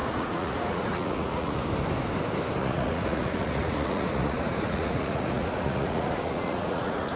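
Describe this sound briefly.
Ocean surf breaking and washing up a sandy beach, heard as a steady, even rush with no separate crashes standing out.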